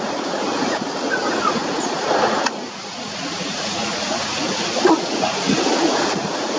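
Steady rushing noise of wind on the microphone, with a single sharp click about two and a half seconds in.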